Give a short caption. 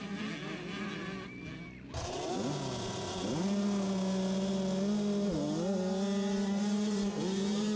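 Small youth dirt bikes' engines revving and accelerating off a race start, several rising and falling engine notes together.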